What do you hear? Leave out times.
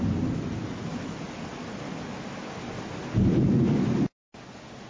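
Steady rain with thunder rumbling again and again, several low rolls that swell and fade.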